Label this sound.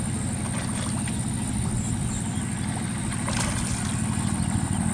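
motor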